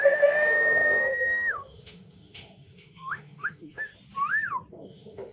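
Whistling: one loud high note that rises, is held for about a second and a half, then drops, followed a couple of seconds later by several short rising-and-falling whistles.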